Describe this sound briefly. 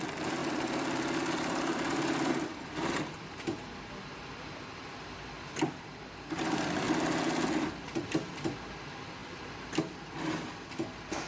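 Industrial big-bag (FIBC) sewing machine running in spurts as woven bag fabric is fed through it.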